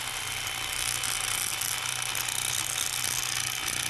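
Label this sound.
electric knife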